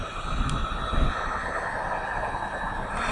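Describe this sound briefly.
Electric heat gun blowing steadily over a thin layer of acrylic paint to make it bubble.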